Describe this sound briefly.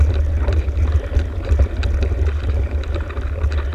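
Mountain bike riding along a dirt forest singletrack: a steady low rumble from the tyres and the moving air, with small rattles and knocks as the bike goes over bumps in the trail.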